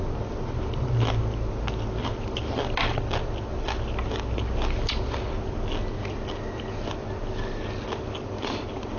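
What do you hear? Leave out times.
Close-up chewing and crunching of a mouthful of silkworm-pupa koi salad with green mango and raw leaves, with scattered short sharp clicks from the mouth.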